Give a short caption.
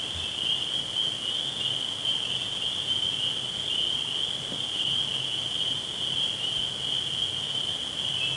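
Steady chorus of crickets: one continuous high trill that never pauses.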